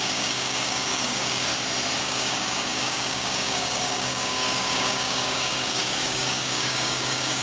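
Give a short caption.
Fadal VMC-6030 CNC vertical machining centre running with its table moving and no cutting: a steady machine hum with a hiss.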